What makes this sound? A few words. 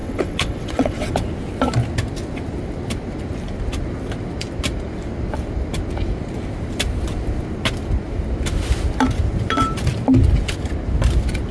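chopping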